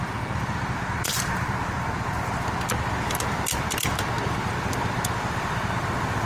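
A single sharp crack of a .22 PCP air rifle shot about a second in, followed by a few lighter clicks a couple of seconds later, over a steady low hum.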